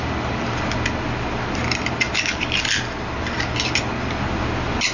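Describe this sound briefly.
A thin knife clicking and scraping against scallop shells as they are pried open and shucked, in irregular bursts of small sharp clicks. A steady low hum runs beneath.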